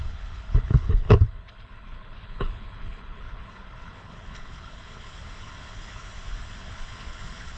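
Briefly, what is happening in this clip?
Wind buffeting the microphone.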